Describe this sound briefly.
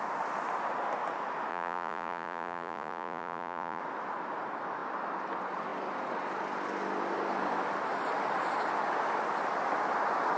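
Steady road traffic: cars passing on the bridge roadway beside the walkway, a continuous hiss of tyres and engines that swells and fades gently.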